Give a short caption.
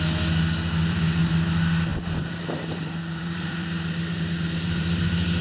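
Grimme Varitron 270 self-propelled potato harvester at work, its diesel engine running steadily under load as it lifts potatoes.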